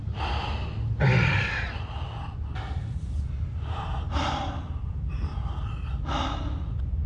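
A man's heavy, ragged gasps and strained breaths, roughly one a second, in a strangling struggle with a cord around the neck.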